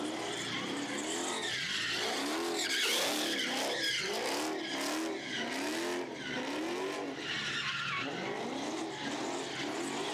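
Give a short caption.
Dodge muscle car V8 drifting, its engine note rising and falling rapidly over and over as the throttle is worked, with tyres squealing and skidding.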